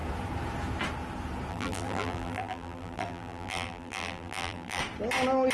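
Hammer tapping on a metal tube held against a piston of a Wilwood four-piston brake caliper, driving the piston down into its bore. A few light scattered taps come first, then steady, harder strikes about two or three a second, the last ones leaving the tube ringing.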